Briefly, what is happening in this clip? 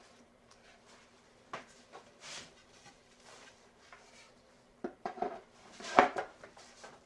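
Hardwood parts of a knock-down saw bench knocking and clattering together as maple rails are fitted into Baltic birch end pieces and wedged tight. Light scattered knocks.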